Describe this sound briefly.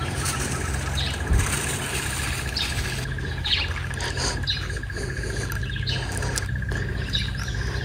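Wild birds chirping and calling with many short, scattered notes, over a steady high trill and a faint low hum.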